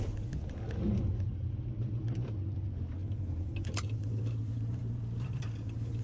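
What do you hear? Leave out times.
Motorboat engine running steadily under way, a low even drone, with a few sharp knocks scattered through.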